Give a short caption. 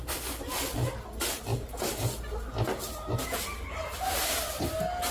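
Plastic-bristled broom sweeping a concrete floor.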